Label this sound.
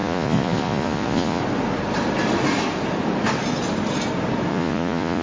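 chafing dish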